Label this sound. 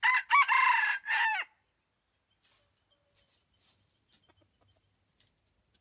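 rooster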